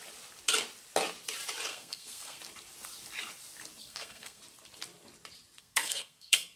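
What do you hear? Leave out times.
Metal spatula scraping and knocking against a wok, stirring jackfruit simmering in thick coconut milk, in about a dozen irregular strokes over a faint sizzle.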